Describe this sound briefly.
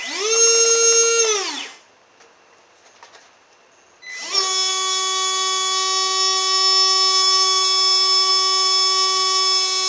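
Small 3–6 V DC water pump motor of a homemade model jet boat, run in reverse to blow out debris jamming the pump, giving a steady electric whine.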